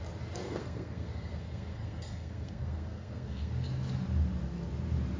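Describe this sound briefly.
Short metallic clicks, clinks and taps of a refrigerant gauge hose and its brass fittings being handled and connected at a freezer compressor's service pipe, scattered over a steady low hum.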